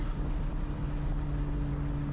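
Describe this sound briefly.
Engine and road noise of an E85-tuned 10th-generation Honda Civic heard from inside the cabin while driving at highway speed. The engine hum rises slowly and drops sharply a few times as the throttle changes, over a steady low tyre rumble.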